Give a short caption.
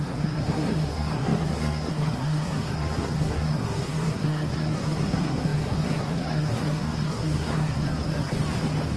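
A motor running steadily with a low, even hum, over outdoor wind noise.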